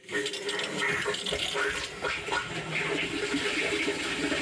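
Mains-pressure water rushing through a newly fitted lever valve and pipe into a cold-water storage tank; the flow starts suddenly about a third of a second in as the valve is opened and stays very, very loud and steady.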